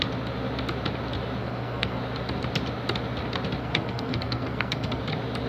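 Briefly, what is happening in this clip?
Fast, irregular typing on a computer keyboard.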